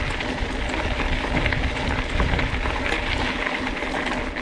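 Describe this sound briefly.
Mountain bike ridden along a dirt trail: tyres rolling over dirt and loose stones, with a steady rushing noise and many small rattles and knocks from the bike over rough ground.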